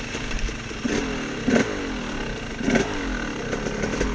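Off-road dirt bike engine running and revving up twice, about a second in and again about three seconds in, with clattering knocks as the bike goes over rough trail.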